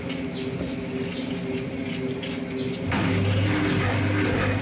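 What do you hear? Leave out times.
Kitchen knife scraping and peeling the loose skins off boiled potatoes: soft, small scratchy sounds.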